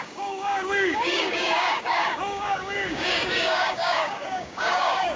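A group of young men and women shouting a cheer chant together in drawn-out syllables, several of which fall in pitch at the end.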